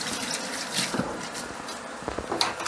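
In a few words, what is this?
water tap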